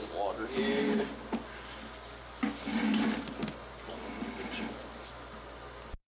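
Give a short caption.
Indistinct voices with three sharp knocks.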